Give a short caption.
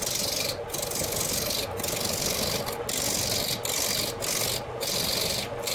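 Hand-held turning tool cutting a spinning redwood blank on a wood lathe.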